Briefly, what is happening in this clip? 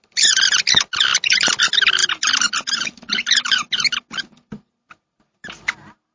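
Clicks, scrapes and rattles of plastic parts being handled as a portable power station's fan unit is fitted back in.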